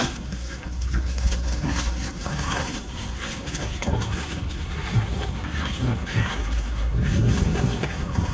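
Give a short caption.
Two dogs play-fighting, a white adult dog and a small brown puppy wrestling, with irregular scuffles and short dog noises throughout.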